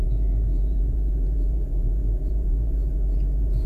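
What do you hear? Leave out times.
Steady low rumble inside an Audi's cabin, with no change through the whole stretch.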